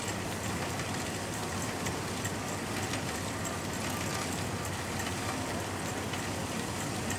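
Threshing machine running under load, belt-driven from a steam traction engine, while sheaves are fed in: a steady, even mechanical din.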